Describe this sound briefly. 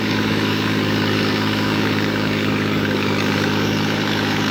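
New Holland 3630 tractor's three-cylinder diesel engine running steadily under load, driving a Jagatjit Super Seeder Combo whose rotary blades churn through dry crop stubble.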